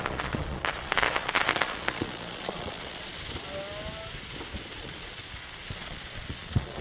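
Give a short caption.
Fireworks crackling and popping while a dog-shaped 'pooping' snake firework fizzes as it burns.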